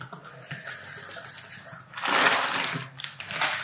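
Packaging rustling as a clear plastic bag of parts is pulled out of a cardboard box. It is loudest for about a second from two seconds in.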